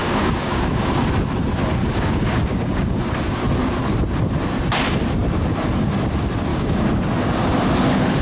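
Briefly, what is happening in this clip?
Class 03 diesel shunter's eight-cylinder Gardner engine working as it pulls coaches away, with the coaches rolling past on the rails.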